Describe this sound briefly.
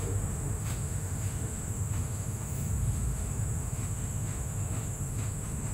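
Steady high-pitched insect chorus over a low background rumble, with a few faint clicks.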